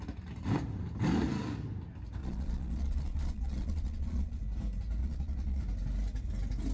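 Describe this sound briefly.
Race car engines running loud and rumbling.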